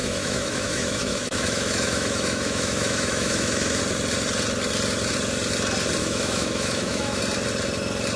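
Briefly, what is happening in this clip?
Small air compressor feeding an airbrush, its motor running with a steady hum.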